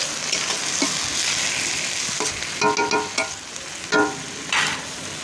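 A spatula stirring leafy greens into boiling broth in a wide metal karai (wok): a string of knocks and scrapes against the pan over a steady simmering hiss. The knocks stop about four seconds in, leaving only the simmer.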